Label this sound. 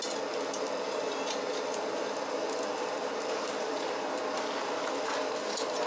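tongs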